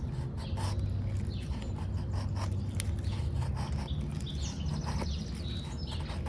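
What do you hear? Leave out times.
Scandi-ground bushcraft knife shaving a slightly wet split log into a feather stick: a series of short scraping strokes as the blade slides down the wood and lifts curls. Birds chirp in the background.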